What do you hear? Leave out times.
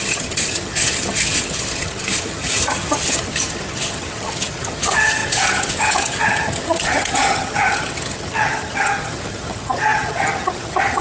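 Cockerels pecking at a wooden stump with quick, light taps.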